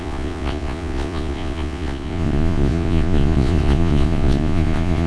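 A person chewing and pulling food apart with their fingers, small wet clicks here and there over a steady low hum that gets louder a little over one and a half seconds in.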